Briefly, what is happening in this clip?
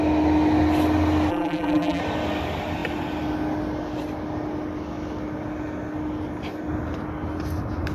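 Engine drone.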